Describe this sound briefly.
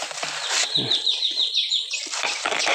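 Digging and scraping in loose soil and roots, a run of scratchy scrapes and sharp clicks.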